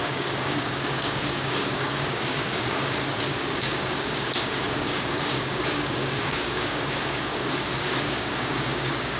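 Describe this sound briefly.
Steady rain falling on potted plants and puddled concrete, with scattered individual drops ticking sharply close by.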